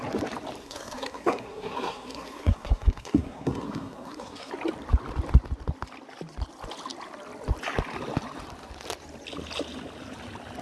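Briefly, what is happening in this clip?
Kayak paddling on calm water: the paddle dipping and splashing, with scattered drips and small clicks.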